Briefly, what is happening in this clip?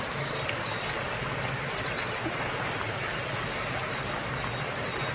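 Stream water rushing steadily over a small weir.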